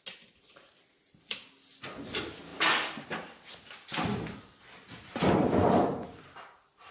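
Footsteps, knocks and scuffs of someone climbing a metal stepladder with wooden treads, an uneven series of thumps with a sharp knock about two and a half seconds in and a longer scuffing stretch near the end.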